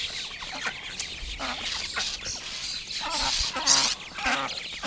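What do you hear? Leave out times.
A flock of ducklings peeping nonstop with high, rapid calls.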